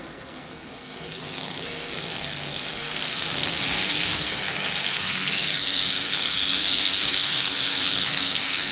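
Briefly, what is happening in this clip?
Märklin H0 model trains running on tinplate M track: a steady mechanical clatter and whir of wheels on the metal rails and the locomotives' motors.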